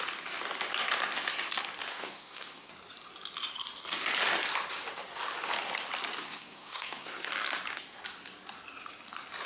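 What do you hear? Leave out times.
Close-up crinkling of a small plastic snack wrapper handled in the fingers.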